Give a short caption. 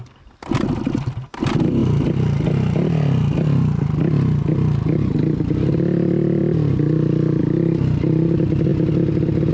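Modified 130cc underbone (bebek) motorcycle engine running as it is ridden on a dirt track, the engine note rising and falling with the throttle.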